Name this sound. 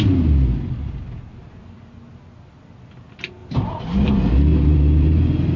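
car engine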